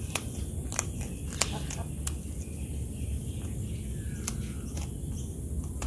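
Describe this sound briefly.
Cockatoo crunching a cracker biscuit held in its foot.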